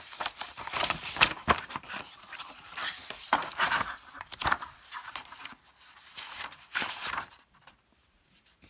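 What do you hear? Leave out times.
Paper rustling and crisp page flips as a printed modem manual is leafed through by hand, with sharp paper snaps among them.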